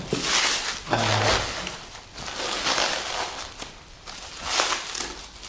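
Plastic bubble-wrap packaging crinkling and rustling as it is handled and pulled open by hand, in several uneven bursts.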